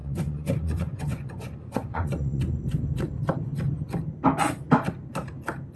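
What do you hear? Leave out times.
Chef's knife mincing garlic on an end-grain wooden cutting board.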